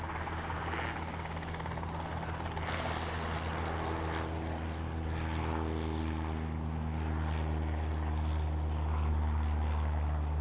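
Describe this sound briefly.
Robinson R22 Beta II helicopter hovering and moving low: its two-bladed main rotor and four-cylinder Lycoming piston engine give a steady drone with a low hum.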